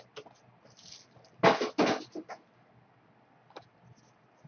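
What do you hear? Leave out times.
Small card boxes being handled, picked up and set down: scattered clicks, taps and short scraping rustles.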